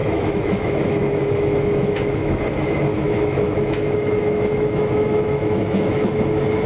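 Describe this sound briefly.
London Underground D stock train heard from inside a carriage, accelerating to about 35 mph. A steady motor whine rises slowly in pitch over the loud running noise, with occasional clicks from the wheels over rail joints.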